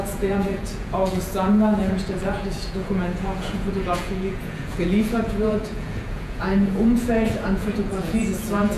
köln, mediapark, sk photographische sammlung - fotoausstellung, märz 2004 (binaural recording)
Cologne, Germany, 10 March 2004, 14:30